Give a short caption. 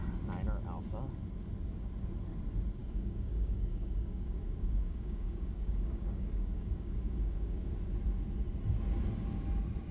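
Boeing 737-700 cabin while taxiing, its CFM56-7B turbofan engines at taxi idle: a steady low rumble with a hiss over it.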